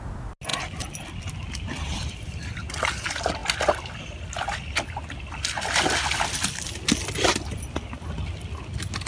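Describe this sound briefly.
Boxer dog wading in shallow water, with irregular splashing and sloshing.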